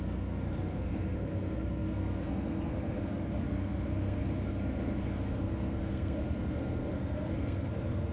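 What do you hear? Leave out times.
Volvo DH12D 12.1-litre six-cylinder diesel engine of a Volvo B12BLE bus running at a steady speed, heard from the rear of the passenger cabin, with no revving up or down. A thin steady whine sits above the engine note.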